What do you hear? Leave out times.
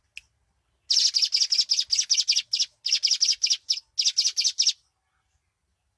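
Manyar weaver bird singing: runs of rapid, dry chattering and sharp high chips broken by short silent pauses.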